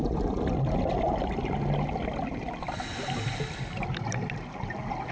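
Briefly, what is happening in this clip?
Scuba breathing heard underwater: a continuous bubbling, gurgling rumble of exhaled air from a regulator.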